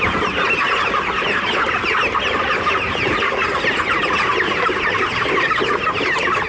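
A large flock of about a thousand 30-day-old broiler chickens calling continuously: a dense, steady chorus of many short, high, falling peeps and clucks overlapping one another.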